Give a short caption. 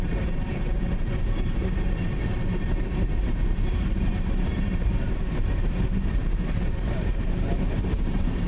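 Coal train's aluminium gondola cars rolling past close by: a steady rumble of steel wheels on the rails.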